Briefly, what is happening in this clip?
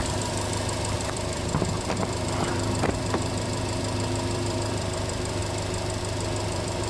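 Subaru Impreza WRX STI hatchback's turbocharged boxer four being started: a few clicks.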